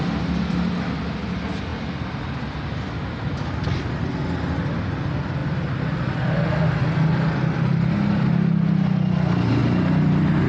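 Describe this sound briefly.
Motor vehicle engines running steadily, like road traffic, swelling and easing over the stretch.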